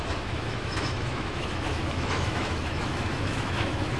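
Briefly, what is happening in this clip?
Loaded freight wagons rolling past on steel rails: a steady low rumble of wheels with scattered clicks and clattering, growing slowly louder.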